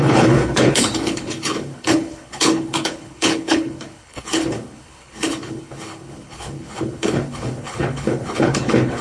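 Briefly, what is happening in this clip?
A metal spatula scraping and clicking against a large metal cooking tray as flatbreads are turned and pressed while they cook.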